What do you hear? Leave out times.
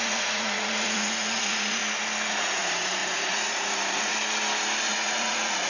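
Diesel engine of a light pro stock pulling tractor running flat out under load as it drags the weight sled.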